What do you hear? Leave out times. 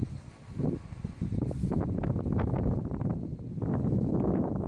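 Wind buffeting the microphone: a gusty low rumble that swells and drops unevenly throughout.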